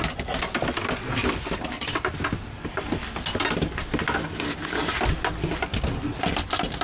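Irregular clicks, taps and knocks from a roller shade blind and its mounting clips as it is handled and pushed up into place under the window valance.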